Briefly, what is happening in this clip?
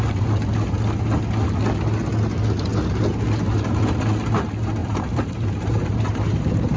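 Jaw rock crusher running: a steady heavy low hum from the machine, with continual cracking, knocking and grinding as stone is broken between the jaws.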